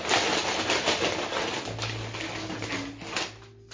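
Crinkly plastic chip bag being handled and rummaged through as a hand digs out a handful of chips: a dense run of rapid crackles that thins out near the end, then one short crackle.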